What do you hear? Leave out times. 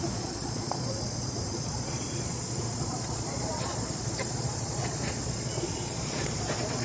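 A steady, high-pitched insect chorus with a few faint ticks.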